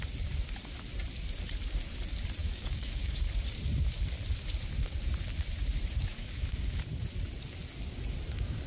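Wind buffeting the microphone in a snowstorm: an uneven low rumble under a steady hiss, with a few sharp ticks.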